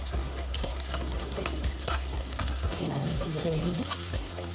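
Small dried fish crackling and sizzling as they roast on a hot steel plate over a gas burner, with metal tongs clicking against the plate now and then.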